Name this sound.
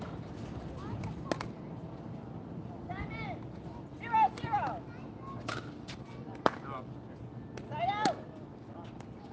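pickleball paddle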